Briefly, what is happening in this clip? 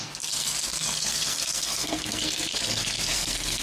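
Kitchen tap running into a stainless steel sink, the water splashing over gloved hands as they rinse soap suds off a piece of metal.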